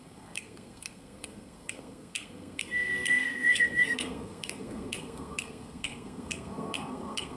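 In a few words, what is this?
ticking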